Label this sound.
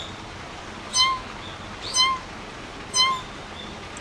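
beeps and meow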